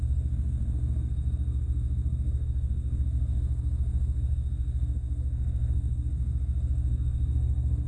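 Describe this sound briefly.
Single-engine light aircraft's piston engine and propeller droning steadily in flight, heard from inside the cockpit.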